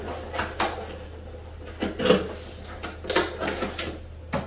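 Handling noises: a few irregular clicks and knocks with light rustling as hands work on a radio-controlled car, fitting the battery and setting the car up.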